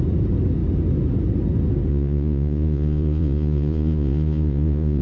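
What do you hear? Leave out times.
Steady low rumble of jet engines and rushing air inside an airliner cabin during the climb.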